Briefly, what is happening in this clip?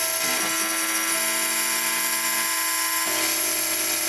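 Gravograph M20 rotary engraving machine cutting stainless steel.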